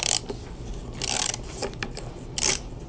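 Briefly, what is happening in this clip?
Ratchet wrench clicking as it turns a Fazua lock ring tool to unscrew the chainring lock ring on a Fazua Ride 60 e-bike motor.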